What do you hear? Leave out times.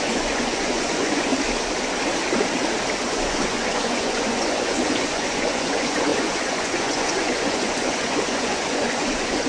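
Shallow mountain stream flowing steadily over rocks and stones, an even rushing and babbling.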